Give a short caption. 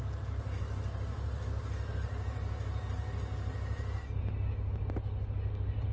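Engines of 4x4 trucks running under load in deep snow: a steady low rumble.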